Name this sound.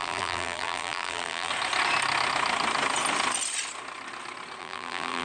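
tractor engine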